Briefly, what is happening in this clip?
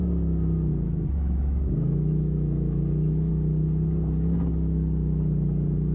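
Polaris RZR Turbo side-by-side's engine pulling up a dirt trail, heard from the driver's seat, its revs rising and falling with the throttle.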